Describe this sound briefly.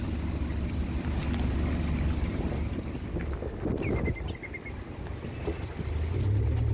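Mercury 115 outboard engine idling with a steady low rumble, running smoothly without vibration on its new propeller, with wind on the microphone.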